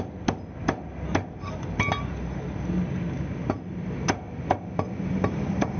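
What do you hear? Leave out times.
Heavy meat cleaver chopping chicken on a wooden log chopping block.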